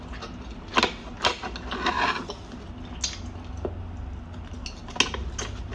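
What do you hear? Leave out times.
Eating pho: a metal spoon and wooden chopsticks clinking and tapping against a white ceramic bowl, with rice noodles and broth slurped and chewed.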